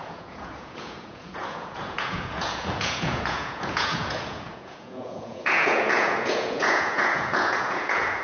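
Table tennis rally, the celluloid ball clicking back and forth off the bats and the table. About five and a half seconds in, a sudden, louder burst of spectators clapping and shouting follows as the point ends.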